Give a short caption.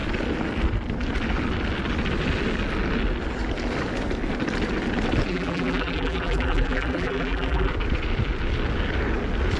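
A mountain bike riding fast down a dirt singletrack.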